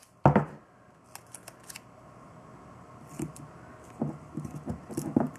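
Masking tape being handled and pressed by hand onto the copper base of a CPU water block: scattered light crackles and taps, with a sharper knock about half a second in.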